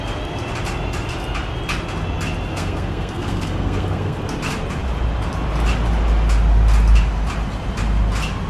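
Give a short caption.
Class 323 electric multiple unit pulling away.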